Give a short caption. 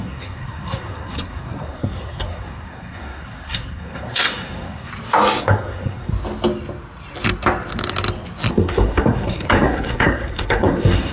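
Steel screwdriver working at rusted screws on a steel fuel-tank plate: scattered clicks, scrapes and a few sharper metal knocks.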